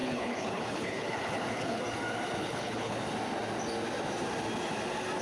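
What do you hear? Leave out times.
JR Joban Line commuter electric train running out along the platform and picking up speed. Its motors give a slowly rising whine over loud rolling wheel noise, with a few clacks over rail joints and some wheel squeal.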